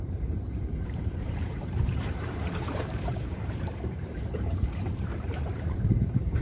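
Steady low rumble of wind on the microphone, with faint scattered ticks.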